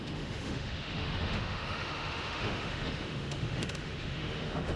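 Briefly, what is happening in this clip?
Wind buffeting the microphone of a camera riding along on a moving bicycle, with scattered short clicks.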